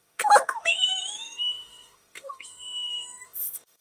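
A woman's high-pitched whining wail, two held cries of about a second each with a short break between, then a quick "shh" hiss as she shushes.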